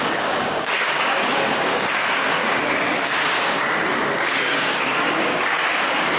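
Spectators clapping in unison, about one clap a second, each clap echoing through the large sports hall.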